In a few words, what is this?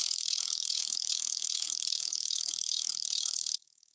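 marker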